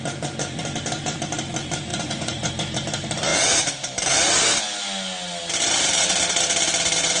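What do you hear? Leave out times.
Twin-cylinder two-stroke Mobylette moped engine running at a fast idle and revved hard several times.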